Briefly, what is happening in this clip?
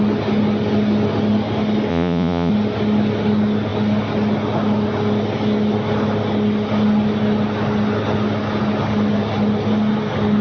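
Caterpillar D6R XL crawler bulldozer travelling on its tracks, its diesel engine running at a steady, even drone with a low hum that pulses regularly.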